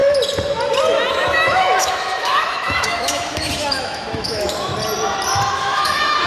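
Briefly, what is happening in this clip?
Game sounds of a live basketball game in a reverberant sports hall: players' and spectators' voices calling out, with the ball bouncing on the court floor.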